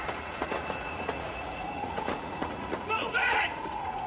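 Several people running on a pavement sidewalk, quick, irregular footfalls slapping the concrete, with a shout about three seconds in.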